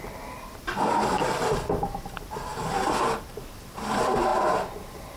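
A homemade tin-can gasifier stove being handled and turned, its metal cans rubbing and scraping softly against the hand and counter four times.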